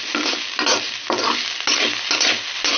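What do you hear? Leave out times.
Steel spatula scraping and tapping against a kadhai in irregular strokes as shredded vegetables are stir-fried, over a steady sizzle of frying.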